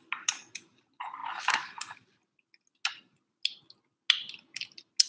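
Kitten eating wet cat food from a bowl: irregular wet smacking and chewing noises, with a longer, louder stretch about one and a half seconds in. It is eating too fast, face pushed into the food.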